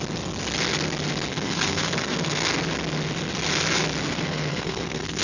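Former drag-race Chevelle's engine idling, heard from inside the car, loud, with a swell in its sound about once a second.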